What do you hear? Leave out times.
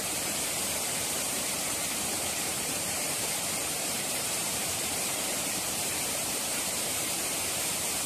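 Steady rushing hiss of a small mountain-river cascade pouring over rocks into a pool.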